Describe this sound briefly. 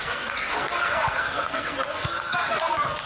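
Basketball game sound on a hardwood gym floor: a ball being dribbled in sharp repeated thuds, with short sneaker squeaks and the crowd's chatter in a large hall.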